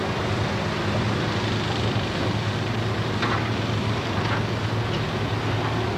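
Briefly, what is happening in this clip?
Hydraulic excavator's diesel engine running steadily as it loads rubble into a tipper lorry.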